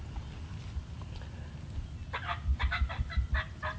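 Wild turkey calling in a quick string of short clucks, starting a little past halfway. A low rumble runs under the first part.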